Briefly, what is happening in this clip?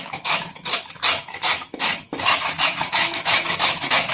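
Raw cauliflower florets rubbed back and forth over a handheld steel grater.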